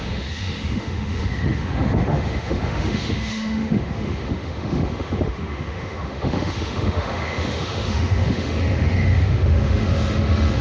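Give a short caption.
Airliner jet engines running at an airport apron: a steady low rumble under a thin engine whine.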